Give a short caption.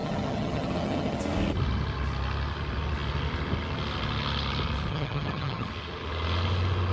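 Heavy truck-trial competition trucks' engines working hard on a steep, rough course, the engine note rising and falling in several takes.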